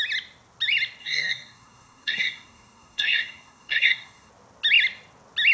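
Cockatiel calling in a run of about eight short, shrill chirps, each one quickly rising and falling in pitch, spaced about half a second to a second apart.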